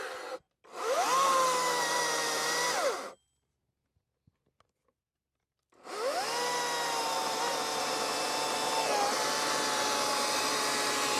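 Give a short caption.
Harbor Freight Atlas 80V brushless 18-inch cordless chainsaw cutting through wood. Its high electric motor whine dips in pitch as the chain bites into the log and rises again as it frees up. The cutting comes in several stretches that stop suddenly, with silent gaps between them.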